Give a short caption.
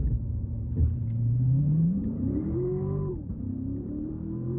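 Turbodiesel engine of the Omega car launching hard from a standstill in a 0-60 mph run.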